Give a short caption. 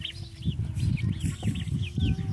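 Chickens clucking and calling.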